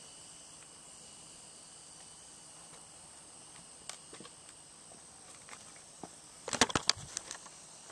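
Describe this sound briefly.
Steady high-pitched insect drone.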